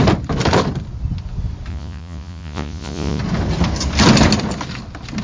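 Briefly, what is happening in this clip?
Lawn mower engine running steadily, with several sudden louder rushes of noise over it.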